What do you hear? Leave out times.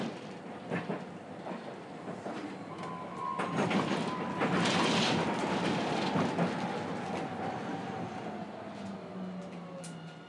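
Onboard running sound of a Hiroden 3900-series tram with a Toyo SiC inverter.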